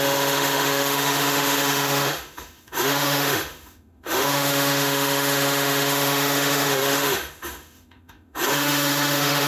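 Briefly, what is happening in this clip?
Countertop blender blending a strawberry smoothie.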